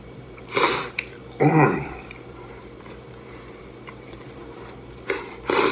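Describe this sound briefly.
A man with his mouth crammed full of tacos, chewing and breathing hard through his nose.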